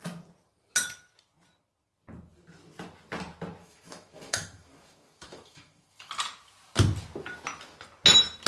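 Metal carpet-fitting hand tools knocking, tapping and clinking against the carpet edge and floor in irregular strikes, with a few heavier thumps near the end as a carpet knee kicker is set against the carpet.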